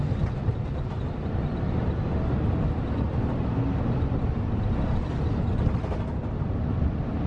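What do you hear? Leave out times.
Cabin sound of a 2012 Gillig Low Floor hybrid bus (Cummins ISL9 diesel with Voith DIWAhybrid drive) under way: a steady, loud engine and road rumble with brief held drivetrain tones coming and going. Scattered short knocks and rattles sound through it.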